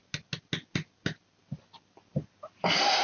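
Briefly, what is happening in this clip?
Mouth noises of a person eating a mouthful of dry ground cinnamon: a quick series of small clicks and smacks of chewing.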